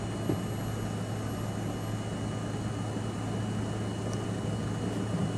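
New York City Subway C train running into a station, heard from inside the front car: a steady rumble of wheels and running gear over a constant low hum and a thin steady high whine. One short click about half a second in.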